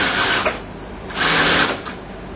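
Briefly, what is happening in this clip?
ALPHA SF 101GL industrial sewing unit stitching a sleeve in short runs.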